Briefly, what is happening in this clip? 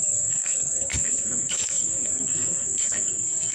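A steady, high-pitched chorus of insects trilling, broken by a few short rustles.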